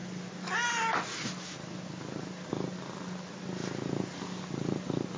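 A domestic cat gives one short, high meow about half a second in, cut off by a sharp click. From about three and a half seconds in it purrs quietly close to the microphone.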